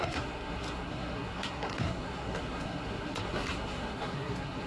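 Hot candy being pulled by hand on a metal hook: about five sharp slaps as the mass is thrown over the hook and drawn out, some in quick pairs, over a steady low hum.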